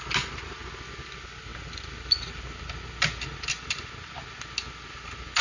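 Scattered small clicks of a Wi-Fi card being removed from a Lenovo ThinkPad W541 laptop's card slot: about eight faint snaps and taps, the sharpest one near the end.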